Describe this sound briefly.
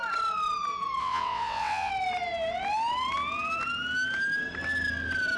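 Emergency vehicle siren wailing close by, its pitch sliding slowly down, back up and down again.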